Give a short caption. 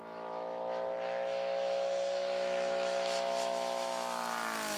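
Three-cylinder four-stroke KOLM IL 200 engine and propeller of a 1/3.3-scale RC Messerschmitt Bf-109 running steadily in flight.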